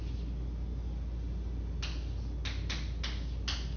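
Chalk writing on a blackboard: about two seconds in, a run of roughly seven short scratchy strokes as a word is chalked. Under it is a steady low hum.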